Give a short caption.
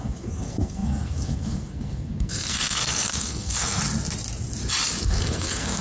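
Lamb kabobs sizzling over a charcoal grill, with the coals and dripping fat crackling and popping.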